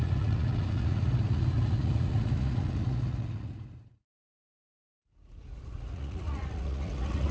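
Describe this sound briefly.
Tour boat's engine running steadily with a low hum, heard from on board.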